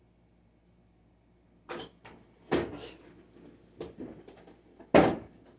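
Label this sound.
household objects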